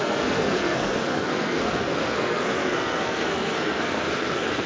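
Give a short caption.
Ocean surf washing onto a beach.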